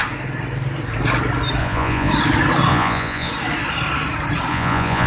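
Steady low rumble and hiss of background noise, with a sharp knock just after the start and a fainter one about a second later.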